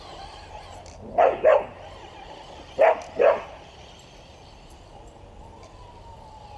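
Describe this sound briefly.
A young blue heeler (Australian cattle dog) barking.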